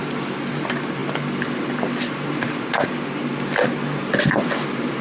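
A few light taps and clicks in the second half, the loudest about three and a half seconds in, over a faint steady low hum.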